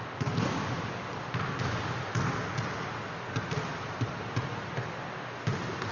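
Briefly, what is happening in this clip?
Basketballs bouncing on a hardwood gym floor: about a dozen irregularly spaced thuds, each echoing in the large gym.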